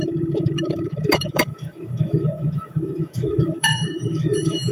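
Steel hand tools clinking against metal as a socket is worked on a ball joint nut: two sharp clicks about a second in, then ringing metallic clinks near the end, over a steady low hum.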